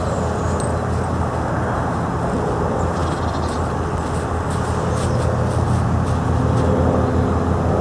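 Steady low background hum, growing a little louder in the second half, with a few faint high ticks.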